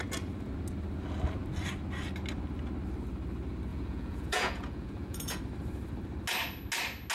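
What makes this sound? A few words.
hammer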